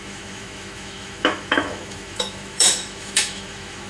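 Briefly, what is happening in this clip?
A spoon clinking and scraping against small ceramic bowls as spices are tipped into a plastic tub of chicken.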